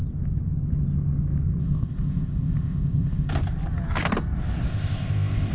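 Low, steady wind noise on the microphone. About three and a half and four and a half seconds in come two sharp clicks as the Tesla Model X's driver door unlatches and opens, and a steady hiss follows.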